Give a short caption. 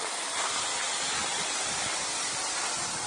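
Steady hiss of steam escaping from a MÁV Class 424 steam locomotive.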